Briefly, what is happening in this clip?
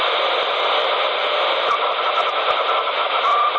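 CB radio speaker giving a loud, steady hiss of static while it receives a weak, noisy transmission.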